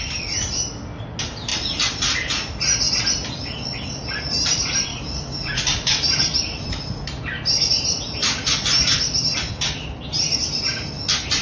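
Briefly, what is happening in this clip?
Red-whiskered bulbul singing: long runs of rapid chirps and whistled notes, broken only by short pauses.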